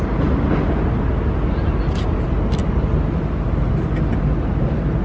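Steady low rumble of city street traffic, with two short sharp clicks a little after two seconds in, about half a second apart.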